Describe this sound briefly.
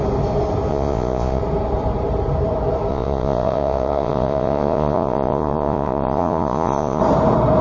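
Train running on the steel-girder railway bridge overhead.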